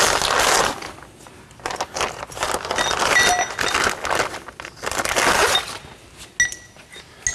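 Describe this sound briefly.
Steel bolts, washers and nuts clinking and scraping against each other and the weight bar as they are handled and fitted by hand, with short metallic rings. In between, a clear plastic hardware bag rustles in two longer stretches.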